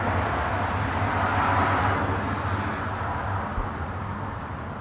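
Background traffic noise: a steady low hum with a vehicle passing, swelling about two seconds in and then fading.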